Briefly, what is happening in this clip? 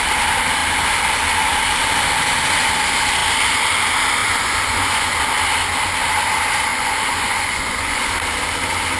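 Steady wash of breaking surf and foaming whitewater around a kayak, with a few brief knocks.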